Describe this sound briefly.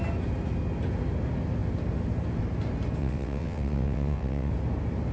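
Ship's engine running with a steady low drone, heard from inside the wheelhouse, with a few brief faint squeaks.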